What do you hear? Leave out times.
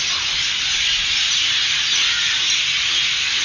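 Dense, steady chorus of high-pitched calls from the tree canopy.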